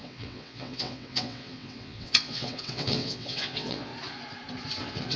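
A ladle knocking and scraping against a large aluminium pan of soup as it is stirred: a few sharp clinks, the loudest about two and a half seconds in, then a run of lighter clicks.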